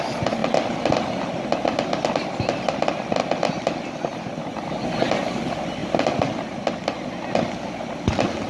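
Aerial fireworks going off in a rapid run of sharp bangs and crackling pops. They thin out for a couple of seconds around the middle, then pick up again.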